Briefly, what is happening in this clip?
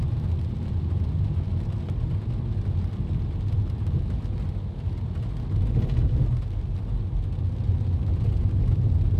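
Low, steady rumble of a car's engine and tyres heard from inside the cabin, driving slowly on a wet road, with a faint hiss of rain.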